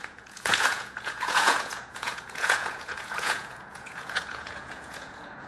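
A Panini Rookie Anthology hockey card pack being torn open by hand, its wrapper crackling and rustling in a run of quick strokes that die away after about four seconds.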